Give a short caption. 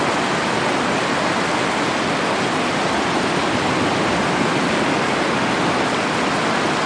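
Ocean surf: a steady, even rush of breaking waves, with no single wave crash standing out.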